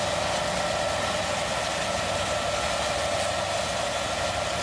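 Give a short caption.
Diesel locomotives of a CSX coal train passing close by.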